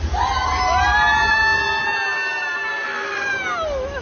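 Several voices hold one long yell together for about three seconds, and the pitch slides down at the end. A low rumble sits underneath and drops away partway through.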